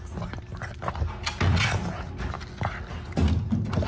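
Boston Terrier gnawing on a large dried pig foot chew, teeth crunching and clicking on it in irregular bites, the loudest crunch about one and a half seconds in.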